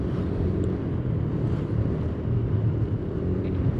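Motorcycle engine running steadily while riding at a constant speed, over a steady rush of road and wind noise.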